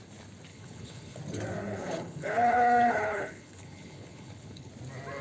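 Sheep bleating in a flock of ewes. A short call about one and a half seconds in runs into a loud, long bleat, and a quieter, quavering bleat comes near the end.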